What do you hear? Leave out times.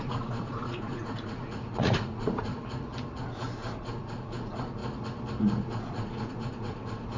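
A steady low hum under eating at a table, with a few sharp knocks.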